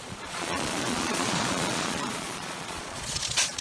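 Lake Superior surf washing on a pebble beach, a steady rushing noise mixed with wind buffeting the microphone.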